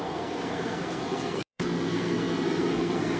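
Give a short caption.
Steady low mechanical drone, like a motor vehicle's engine running, holding an even pitch throughout.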